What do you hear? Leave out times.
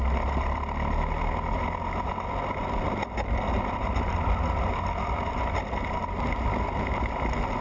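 Racing go-kart engine running hard at speed, heard from on board the kart, loud and continuous with a heavy low rumble beneath. Its level dips briefly a few times.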